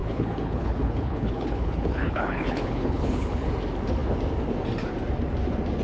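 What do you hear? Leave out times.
A commuter train running along the tracks: a steady rolling rumble from the wheels on the rails.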